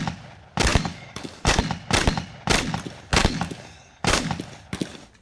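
Shotgun firing a rapid string of about nine shots, roughly one every half second to second, each crack trailing off in a short ring.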